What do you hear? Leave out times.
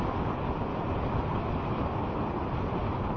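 Wind noise on the microphone of a moving motorcycle, with the Suzuki Bandit 1200's inline-four engine running steadily underneath.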